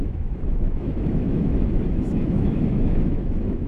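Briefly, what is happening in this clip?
Wind from a tandem paraglider's flight rushing over a selfie-stick camera's microphone.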